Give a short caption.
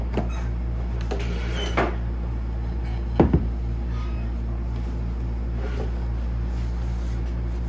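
A steady low hum, with a few light knocks and clunks of a ceramic plate and hands on a wooden tabletop as the plate is set down.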